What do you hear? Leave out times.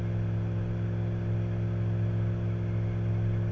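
Tow vehicle's engine and road noise at a steady speed: a loud, constant low hum that barely changes.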